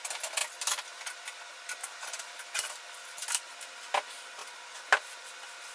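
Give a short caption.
Clatter of hands working on a wooden box and its metal corner clamps.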